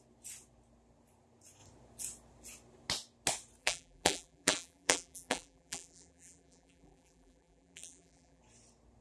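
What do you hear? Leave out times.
Potato chips being chewed.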